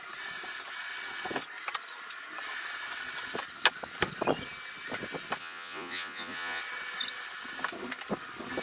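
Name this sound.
cordless drill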